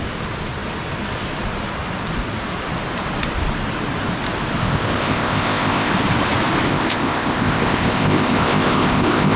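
A small woodland stream running, a steady rush of water that grows a little louder toward the end.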